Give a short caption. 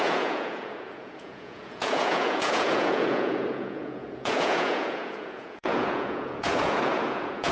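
AR-15 rifle fired one shot at a time.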